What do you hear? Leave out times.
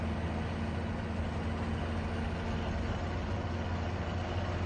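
REO M-series 2½-ton 6x6 truck's diesel engine running steadily under load while driving, heard from the cab.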